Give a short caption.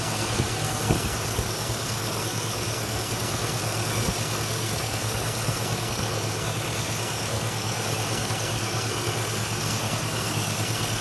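Isuzu truck's engine idling steadily, heard from beneath the vehicle.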